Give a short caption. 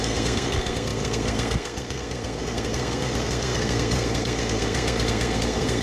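Husqvarna 236 two-stroke chainsaw engine catching on a pull of the starter cord and settling into a steady idle.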